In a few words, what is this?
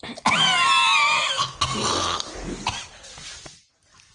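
voice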